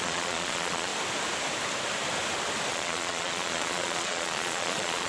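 Rocky mountain stream rushing over boulders in fast rapids: a steady, even rush of water.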